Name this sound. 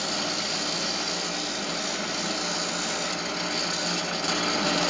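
bench grinder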